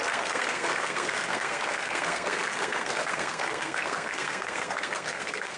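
Small crowd of spectators applauding and cheering, a dense patter of clapping that eases off a little near the end.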